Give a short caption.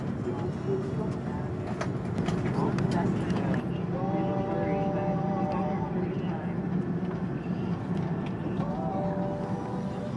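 Airbus A330-200 airliner cabin at the gate: a steady low hum of the aircraft's ventilation.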